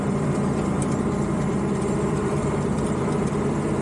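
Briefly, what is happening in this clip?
Tractor engine running steadily at a constant pitch.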